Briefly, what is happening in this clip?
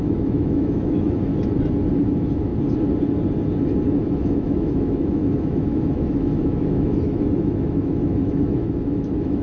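Steady in-flight cabin noise of an Airbus A320-232 with IAE V2500 engines: a low drone of engine and rushing airflow.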